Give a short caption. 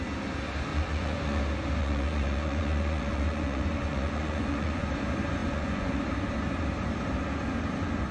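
Military jet in flight heard from inside the cockpit.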